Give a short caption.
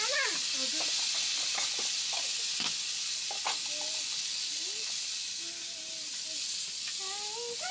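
Buff curry sizzling as it fries in a pot, a steady hiss broken by occasional sharp clinks of stirring.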